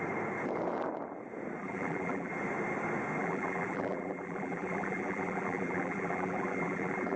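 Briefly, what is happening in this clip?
Boeing 777-200's GE90 turbofan engines running, heard from inside the passenger cabin as a loud, steady rush of engine noise with a thin steady whine on top.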